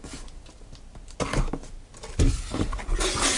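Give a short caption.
Sealed cardboard shipping case being opened by hand: packing tape cut and torn, cardboard flaps scraping and rustling, and irregular knocks as the boxes inside are lifted out.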